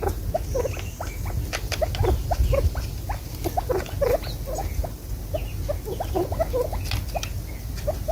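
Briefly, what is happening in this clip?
Natal spurfowl pecking at seed in a cut plastic-bottle feeder: faint, irregular tapping.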